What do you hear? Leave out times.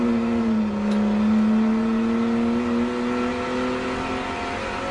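Nissan R32 Skyline's turbocharged RB20 straight-six, running hard while drifting in the wet.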